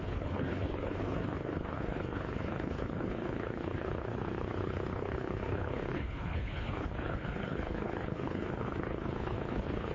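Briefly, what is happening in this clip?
Rental go-kart's Yamaha MZ200 engine heard onboard, running hard through a lap: the engine note climbs on the straights and drops briefly several times as the throttle is lifted for corners.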